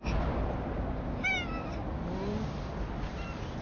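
Stray cat meowing: one short, high, slightly falling meow about one and a half seconds in, then softer cries, over a steady low rumble.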